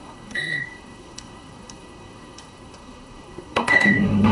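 Microwave oven keypad beeping as its buttons are pressed to set another 30 seconds: a short high beep at the start, another just after, a few soft button clicks, then a last beep about four seconds in as the oven starts. Its low steady hum of the oven running begins right after.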